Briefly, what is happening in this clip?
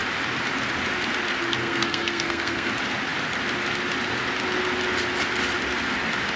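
HO scale model freight train of hopper cars rolling along the track.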